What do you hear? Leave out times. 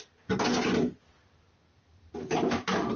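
Kitchen utensils clattering and rattling in a drawer as they are taken out by hand, in two spells of clatter, the last knock leaving a short metallic ring.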